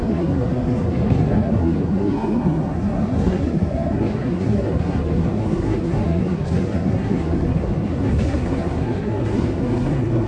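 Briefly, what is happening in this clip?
Inside a Scania K230UB city bus on the move: its DC9 diesel engine and ZF Ecomat automatic gearbox drone steadily under tyre and road noise.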